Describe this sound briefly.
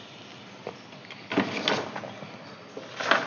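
Sheets of paper on a clipboard being handled and lifted, rustling.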